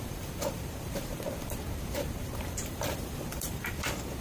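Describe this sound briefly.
Clear slime being kneaded and stretched by hand, giving irregular sticky clicks and small pops as it folds and pulls apart.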